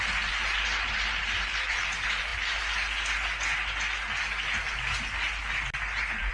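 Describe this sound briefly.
Audience applause: a steady, even patter of clapping from a concert crowd.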